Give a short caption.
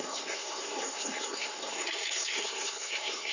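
Natural birdsong.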